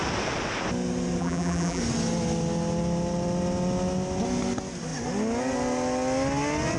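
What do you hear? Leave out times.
2009 Suzuki GSX-R 750's inline-four engine pulling away hard through the gears, revs climbing and dropping back at each upshift. It runs through the stock muffler with the catalytic converter cut out. Wind noise on the microphone builds as speed rises.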